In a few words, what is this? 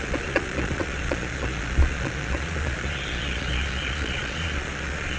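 chick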